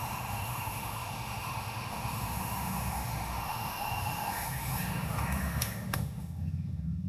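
Electric heat gun blowing hot air with a steady hiss and fan whine, heating the cut end of a stiff garden hose to soften it so the mender fitting will slide in. The hiss stops after two sharp clicks about five and a half seconds in, leaving a low rumble.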